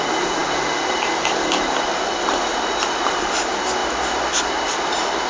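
Steady hiss with soft, scattered clicks and rustles starting a little after half a second in, a few a second, as a small dog chews and mouths a hand right beside the phone.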